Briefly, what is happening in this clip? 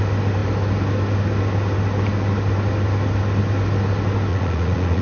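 A steady low hum under an even hiss, with no other sounds standing out.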